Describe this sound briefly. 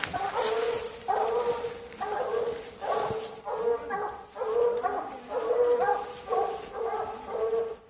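Coonhounds barking over and over at a tree, the steady tree barking that tells the hunters a raccoon is treed.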